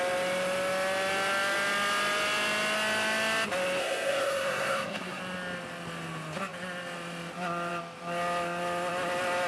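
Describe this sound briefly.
Onboard sound of a Spec Racer Ford's four-cylinder race engine under hard acceleration. Its pitch climbs through each gear and drops suddenly at each upshift.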